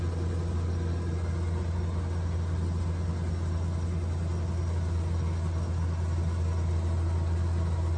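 John Deere 45 self-propelled combine running steadily while cutting wheat: a constant low engine hum with the even noise of the reel, header and threshing separator working.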